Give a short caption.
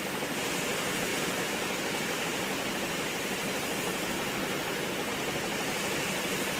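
Steady rush of rough, choppy water breaking along the shore, mixed with wind.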